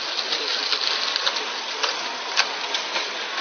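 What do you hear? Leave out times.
Aerosol spray-paint can hissing.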